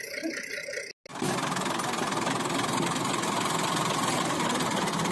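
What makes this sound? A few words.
tractor engine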